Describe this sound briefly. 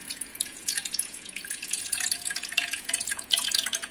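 Tamarind juice dripping and splashing into a bowl as soaked tamarind pulp is squeezed by hand.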